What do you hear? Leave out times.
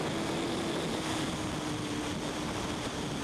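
Wind rushing over the microphone with the steady drone of a Suzuki GSX-R1000 inline-four sport bike's engine underneath, cruising at highway speed of about 150–170 km/h.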